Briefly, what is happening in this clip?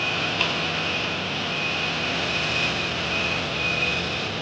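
Honda Africa Twin motorcycle engine running on an end-of-line roller test stand, amid a steady din of factory machinery.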